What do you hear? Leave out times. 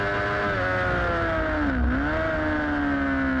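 Racing sport motorcycle engine heard from onboard, held at high revs.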